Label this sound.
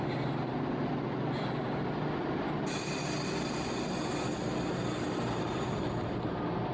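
train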